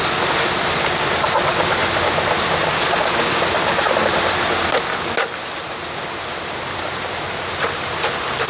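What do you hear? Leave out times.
Italian honeybees buzzing as a wooden package of bees is shaken out over an open hive.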